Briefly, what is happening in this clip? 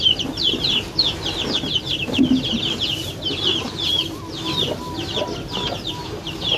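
Birds chirping rapidly and continuously, short high falling chirps, over a steady low hum, with scattered rustling and chewing from cattle feeding on hay.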